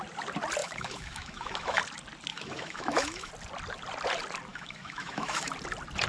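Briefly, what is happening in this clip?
Kayak paddle strokes.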